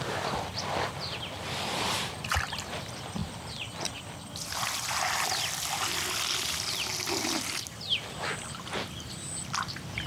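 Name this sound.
pouring water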